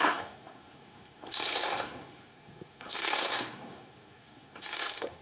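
Ratcheting torque wrench with a 24 mm socket clicking in three short runs as it is swung back and forth, running down the front-axle retaining nut.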